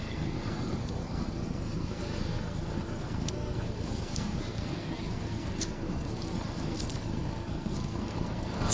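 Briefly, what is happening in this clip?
Steady low rumble of the boat and wind on the microphone, with a few short clicks as the wobbler is worked free of a zander in the landing net.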